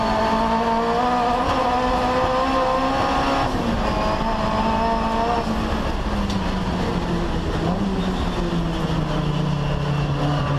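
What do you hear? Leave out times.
Mitsubishi Colt Ralliart race car's turbocharged 4G15 four-cylinder engine heard from inside the cabin, held in third gear.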